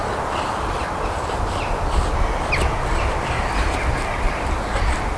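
Knife blade shaving thin curls down a pine stick to make a feather stick, in repeated scraping strokes, with a few short high chirps over it.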